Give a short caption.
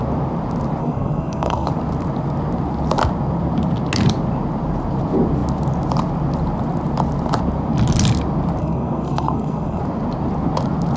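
Cured resin domino tiles clicking and clacking against one another and the tabletop as they are popped out of a flexible silicone mould and dropped onto a pile.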